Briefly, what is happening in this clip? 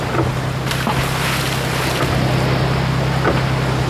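Steady low drone of a large ship's engine under a continuous wash of sea water.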